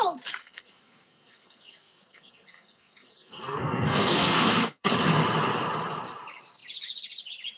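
A boy's voice shouts briefly at the start over faint birds chirping. About three and a half seconds in, a loud rushing noise swells for a little over a second, breaks off for an instant, then fades over about a second and a half. Birds chirp again near the end.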